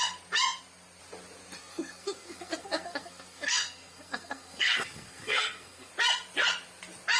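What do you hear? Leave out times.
Six-month-old shih tzu puppy barking at an empty plastic Coca-Cola bottle: about twenty short, high-pitched barks in irregular bursts.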